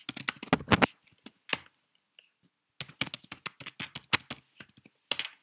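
Keystrokes on a computer keyboard: a quick run of key clicks, a pause of about a second, then a second run of clicks that stops shortly before the end, as a sudo command is typed in and a password entered.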